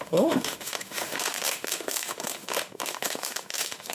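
Foil blind bag crinkling in the hands in quick, irregular crackles as fingers work at opening it; the bag is sealed tightly.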